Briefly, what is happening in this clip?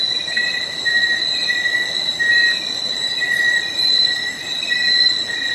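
Night insects chirping in chorus.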